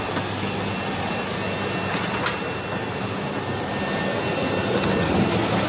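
Steady roadside traffic rumble, with a few light clinks of a steel ladle against steel serving pots, two of them close together a little before the midpoint.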